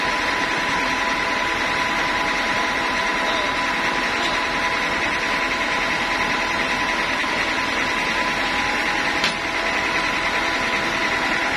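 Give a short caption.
Band sawmill running steadily, not yet under load: a constant mechanical hum with a steady high whine.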